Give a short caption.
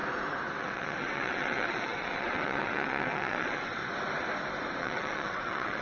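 Gas torch with a cutting-torch tip, its flame hissing steadily as it heats a cast iron exhaust manifold for brazing.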